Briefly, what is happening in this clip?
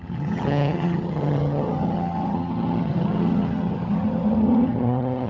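A sports car's engine accelerating.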